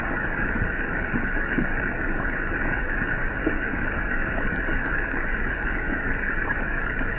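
Light rain falling into a swimming pool: a steady hiss over a low rumble, with scattered faint drop ticks.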